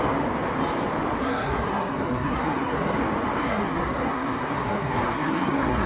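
Metro train running steadily through a tunnel, heard from inside the car: a continuous rumble and rush of wheel and tunnel noise.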